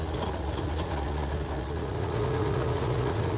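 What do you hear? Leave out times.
Dodge M37 military truck's engine accelerating, heard from inside the cab.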